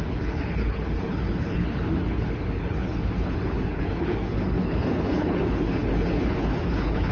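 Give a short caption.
CSX freight train's autorack cars rolling through a grade crossing.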